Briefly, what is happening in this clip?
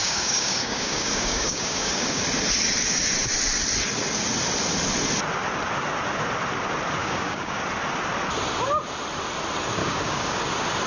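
Rushing water of a mountain stream and its falls.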